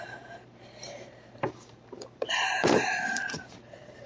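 A teenage boy's high, strained cry of pain from the burning heat of a super-hot chili chip, lasting about a second in the second half, with a sharp knock in the middle of it. A shorter similar cry fades out right at the start.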